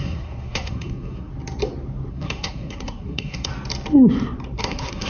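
Small metal parts clicking and tapping as a sewing machine's bobbin and bobbin case are handled by hand, in scattered light clicks. About four seconds in, a brief louder sound falls in pitch.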